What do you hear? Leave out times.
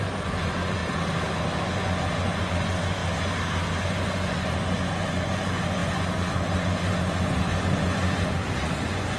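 Kubota DR472 four-row, 72-horsepower combine harvester running steadily, a constant engine drone under a broad mechanical whir.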